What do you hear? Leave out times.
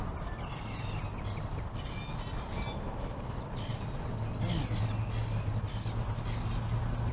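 Wild birds chirping and calling over road traffic.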